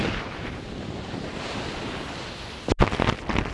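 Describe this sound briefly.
Big ocean waves breaking and crashing in a continuous rush with irregular surges, with wind gusting on the microphone.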